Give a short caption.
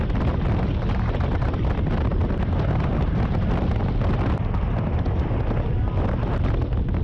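Loud, constant wind noise buffeting the microphone of a camera mounted on a touring motorcycle cruising at road speed, with the bike's riding noise underneath.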